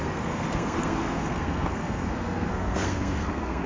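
Steady hum of road traffic, an even rush with a low engine drone under it.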